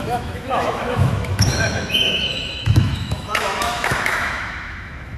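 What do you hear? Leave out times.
Players' voices calling and talking during an indoor volleyball game, broken by several sharp thuds of the ball being hit and striking the wooden floor, in a large hall.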